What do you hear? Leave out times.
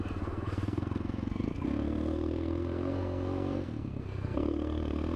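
Honda CRF230F's single-cylinder four-stroke engine running under way, its pitch repeatedly rising with the throttle and dropping back as the gears change.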